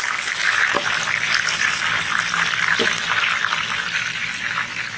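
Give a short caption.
Spice-coated leather jacket fish pieces deep-frying in a large wok of hot oil.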